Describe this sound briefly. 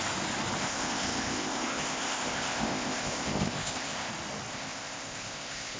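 A large box truck drives past on a slush-covered road, engine running and tyres hissing through the slush.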